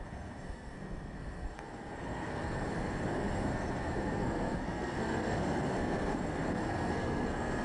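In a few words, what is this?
ocean surf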